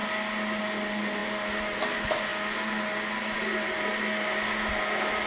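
Countertop blender motor running steadily while blending a walnut cream sauce (nogada). A couple of faint knocks come partway through and near the end.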